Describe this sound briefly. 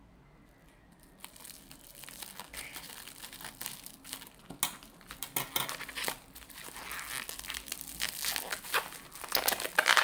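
Clear plastic bubble wrap crinkling and rustling as hands handle and unwrap it, in irregular crackly bursts.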